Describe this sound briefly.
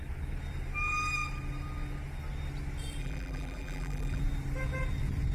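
Steady low hum of a distant engine.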